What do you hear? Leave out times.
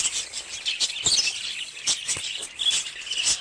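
Many small birds chirping and twittering at once: a dense, continuous chorus of short, high calls.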